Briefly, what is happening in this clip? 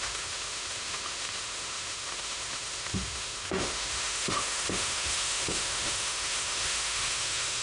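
Capsicum, onion and chilli in spice paste sizzling steadily in a nonstick frying pan while being stirred, with scattered knocks and scrapes of the utensils against the pan.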